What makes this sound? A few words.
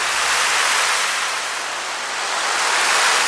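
ocean waves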